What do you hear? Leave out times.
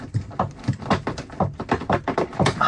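Handling noise from disconnecting a fitting under a car's front hood: irregular clicks and knocks of plastic and metal parts.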